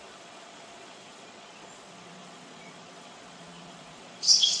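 Nelson's sparrow giving its raspy, hissing trill, like water on a hot skillet, in two quick loud bursts near the end. Before it there is only faint recording hiss.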